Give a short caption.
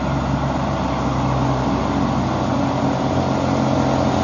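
Diesel engine of a heavily loaded Mitsubishi Canter dump truck running steadily under load as it climbs a steep grade.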